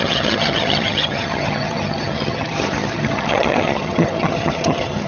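Water sloshing, with four quick sharp knocks about three and a half to four and a half seconds in.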